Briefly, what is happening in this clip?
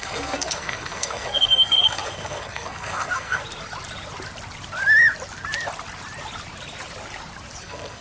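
Stream flowing steadily, with birds calling over it.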